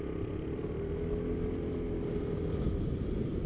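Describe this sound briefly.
Motorcycle engine under way.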